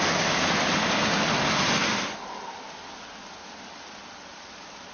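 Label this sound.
rain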